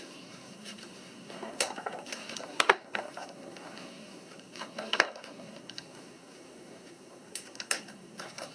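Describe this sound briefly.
Plastic push-pin clips of an Intel stock CPU cooler being twisted and pulled free of a motherboard: scattered sharp clicks and snaps with handling knocks, over a steady low hum.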